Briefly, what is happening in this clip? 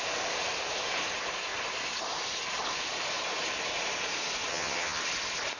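Plasma cutting torch on a CNC cutting machine cutting through steel plate.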